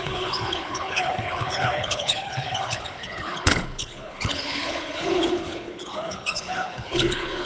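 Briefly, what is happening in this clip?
Basketball game sound in an arena: a ball bouncing on the hardwood court and short sharp knocks from play, over steady crowd voices.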